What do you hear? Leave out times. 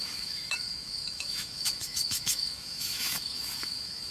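Crickets chirring steadily in a high, even trill.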